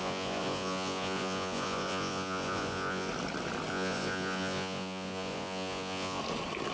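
Tea poured from a teapot held high into small glasses, the stream splashing and foaming in each glass. The pour is loudest for a few seconds around the middle and again near the end.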